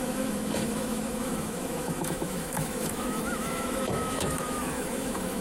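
Honeybees humming steadily from an open hive, with a few light clicks and knocks as the wooden hive frames are handled.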